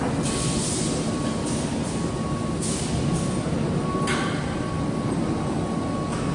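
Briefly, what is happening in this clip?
Loud steady industrial shop noise: a continuous machinery rumble with a faint on-and-off whine and a few scattered metallic clicks and knocks.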